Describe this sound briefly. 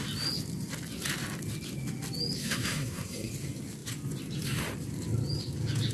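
Hands squeezing and crumbling clumps of dry red dirt: irregular gritty crunching and trickling grains.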